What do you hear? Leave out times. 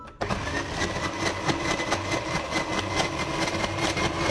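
Electric ice shaver running: a steady motor whine over a dense, rapid crunching as ice cubes are shaved down into the bowl.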